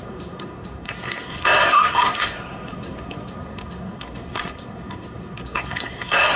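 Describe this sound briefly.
Hubert Herr double-bird cuckoo clock calling.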